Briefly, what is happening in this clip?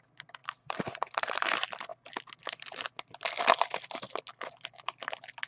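Foil wrapper of a 2014-15 Upper Deck Premier hockey card pack crinkling and crackling as hands tear it open and crumple it back from the cards. The crackling comes in irregular spurts with short pauses.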